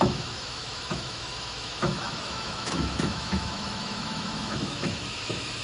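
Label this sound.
workshop ambience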